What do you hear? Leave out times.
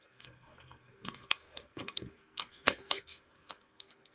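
Paper instruction sheets and plastic packaging being handled.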